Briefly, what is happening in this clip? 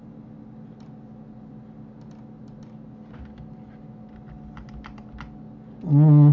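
Computer keyboard keys and mouse buttons clicking: scattered taps, among them a run of repeated Ctrl+Z undo presses, over a steady low hum.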